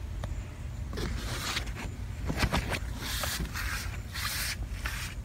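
Tomato leaves and stems rustling and scraping close to the microphone in several short scratchy bursts, with a few light clicks.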